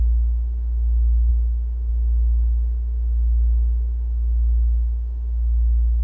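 A loud, low, steady hum that swells and fades about once a second.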